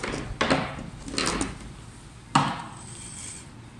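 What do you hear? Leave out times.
Handling noise at a sewing-machine table.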